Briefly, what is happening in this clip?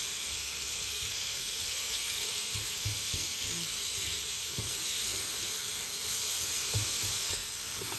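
Minced beef sizzling as it fries in a non-stick pot, with a spatula scraping and stirring through it in small scattered scrapes.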